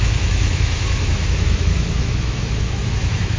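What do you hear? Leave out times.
City street traffic: a steady rumble of passing cars with the hiss of tyres on wet roads.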